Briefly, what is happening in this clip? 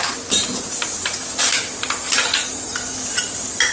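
Aluminium kulfi moulds and their lids clinking and tapping as they are handled, opened and set down in their metal stand: a series of irregular light metal clinks.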